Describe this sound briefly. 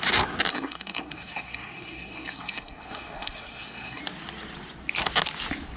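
Gloved hands handling a spinning rod and reel while casting: scattered scrapes and clicks.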